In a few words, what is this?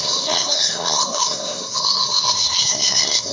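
voice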